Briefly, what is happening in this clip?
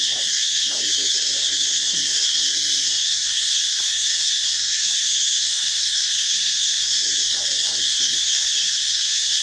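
Steady outdoor insect chorus, a constant high buzz that does not let up.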